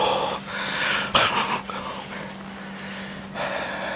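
A man breathing hard through an open mouth: three loud, breathy gasps, with one sharp knock about one and a half seconds in.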